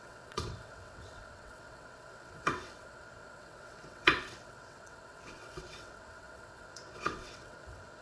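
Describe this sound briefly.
Sharp knocks and clicks of a kitchen knife on a wooden cutting board while plums are halved and pitted, about six spread irregularly.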